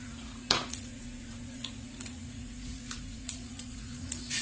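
Mustard and cumin seeds in hot ghee crackling with scattered pops in a nonstick kadai, then near the end a short sizzling hiss as urad dal is tipped into the hot ghee. A steady low hum runs underneath.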